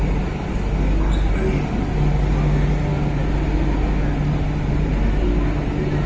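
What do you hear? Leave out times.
Running noise inside an MTR Kwun Tong line Q-Train carriage: a steady rumble of the train on the track with a low, even hum.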